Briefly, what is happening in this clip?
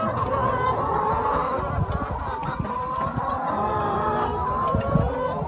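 A flock of laying hens clucking and calling, many voices overlapping and rising and falling in pitch, with low rumble and scattered knocks beneath.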